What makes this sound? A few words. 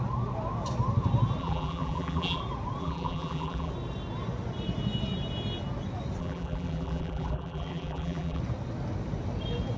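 police siren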